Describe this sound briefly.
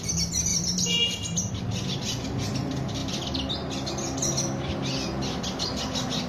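Male red siskin singing a fast run of high chirps and trills.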